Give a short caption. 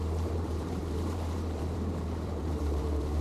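Motorboat engine running steadily under way, with wind and water noise over it.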